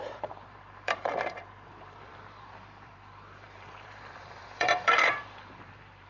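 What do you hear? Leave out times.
Dishes and kitchen utensils being handled on a countertop: a few scattered knocks and clinks.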